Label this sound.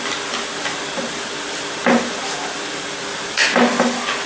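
hair straightener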